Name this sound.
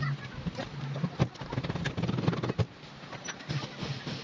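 arc welder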